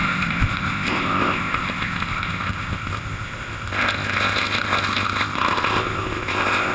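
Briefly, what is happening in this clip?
Sport quad's engine heard close up from the rider's own machine, revving up and down hard as it is ridden round a motocross track, with a few short throttle lifts.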